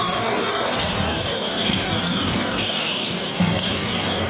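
Sound of a live basketball game in a gymnasium: the ball bouncing and players moving on the court, over a steady wash of crowd and voice noise in the hall.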